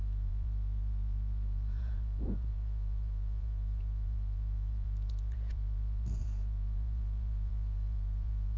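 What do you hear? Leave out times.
Steady electrical mains hum, with a few faint, brief thumps and clicks.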